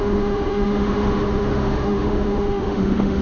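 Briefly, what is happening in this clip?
Kawasaki ZX-10R's inline-four engine heard from the rider's seat over wind rush.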